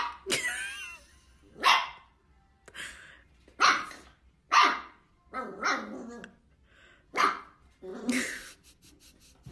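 Small puppy barking at its own reflection in a mirror: about nine short barks, roughly a second apart.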